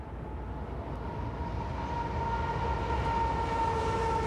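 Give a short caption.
Union Pacific diesel locomotives heading an intermodal train approach and grow steadily louder.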